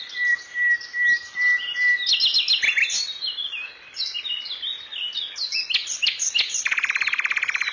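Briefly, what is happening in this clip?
Small songbirds chirping and trilling in quick, high-pitched calls, one after another.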